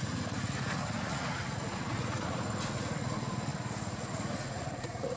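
A low, steady motor rumble, like a small engine running, with faint scattered clicks over it.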